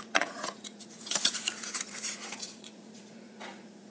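Hands handling a cardboard cosmetic box and a plastic blush compact: a string of light clicks, taps and rustles, thickest in the first couple of seconds and then trailing off.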